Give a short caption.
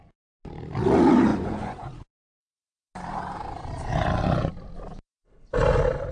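Tiger roaring repeatedly.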